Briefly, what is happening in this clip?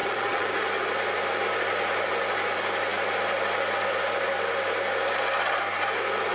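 Metal lathe running while a 20 mm twist drill in the tailstock bores into a spinning metal workpiece, a steady machine hum under the scraping of the cut.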